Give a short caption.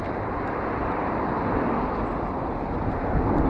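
Rushing wind and road noise from a bicycle ride, picked up by the camera's microphone.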